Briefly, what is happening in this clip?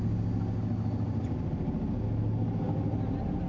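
A car ferry's engines droning steadily, a low hum that pulses slightly, with a steady rushing noise of wind and water over it.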